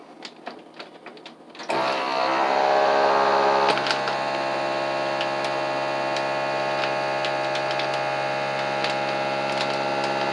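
FoodSaver vacuum sealer's pump starting about one and a half seconds in and running with a steady hum, sucking the air out of a bag of chili; a few light clicks from the bag being fitted come before it.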